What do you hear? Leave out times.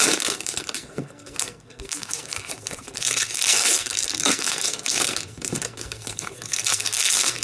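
Foil wrappers of Topps trading-card packs crinkling and tearing as the packs are ripped open one after another, in repeated bursts of crackle with short pauses between packs.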